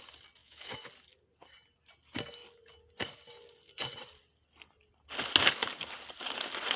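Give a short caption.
Hoe strokes in dry weeds and dead corn leaves.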